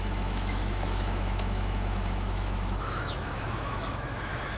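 Steady outdoor background hum with a faint high whine, which gives way about two and a half seconds in to quieter open-air background with a few short bird chirps.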